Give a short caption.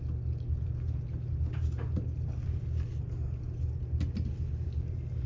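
Steady low rumble, with a few light clicks and knocks as a PVC drain cleanout cap is screwed back on by hand.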